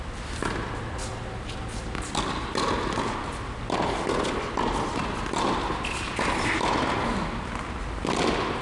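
Tennis balls being struck with rackets and bouncing on an indoor hard court: sharp, irregular knocks, each ringing in the echoing hall, over a steady low hum.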